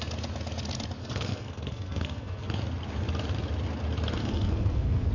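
Motorcycle engines running, getting louder over the last two seconds.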